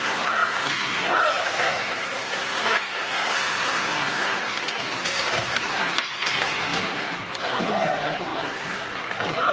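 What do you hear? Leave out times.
Ice hockey play in a large arena: skates scraping on the ice, with stick and puck knocks and thuds against the boards, and players' voices calling out now and then.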